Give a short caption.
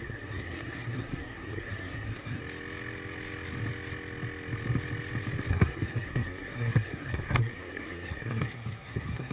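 An engine running steadily.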